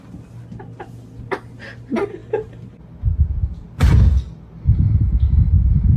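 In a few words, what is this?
thump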